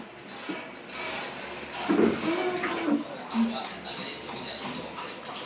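A baby making a few short vocal sounds during a bath, a little after one and a half seconds in, over a low, even hiss.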